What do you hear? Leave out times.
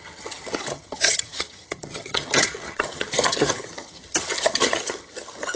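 Irregular plastic clicks, scrapes and rustling as a gloved hand works loose a large wiring-harness connector among the engine-bay wires and hoses.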